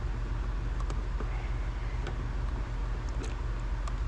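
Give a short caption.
Light, scattered clicks of a Phillips screwdriver working the screws of a plastic instrument-cluster bezel, over a steady low hum.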